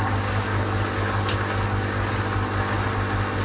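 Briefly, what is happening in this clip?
Schulthess Spirit 6155 front-loading washing machine running empty early in a spin programme.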